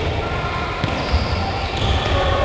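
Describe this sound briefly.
Handballs bouncing and knocking on a sports-hall court, echoing in the large hall, with a few short high squeaks.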